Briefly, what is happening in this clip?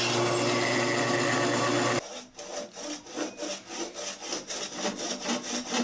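Drill press boring a deep hole lengthwise into a wooden blank with a long twist drill bit: a few clicks from the chuck first.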